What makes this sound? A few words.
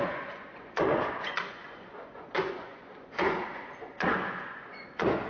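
axe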